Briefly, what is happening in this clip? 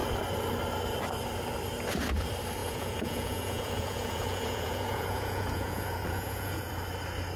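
Steady rumble and hiss of wind on the microphone while a pot of ramyeon boils on a portable gas burner.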